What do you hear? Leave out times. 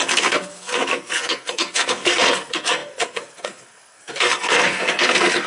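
Metal parts clinking, rattling and scraping as an oil burner's nozzle and electrode assembly is handled and fitted back into the Beckett burner, in irregular bursts with short pauses.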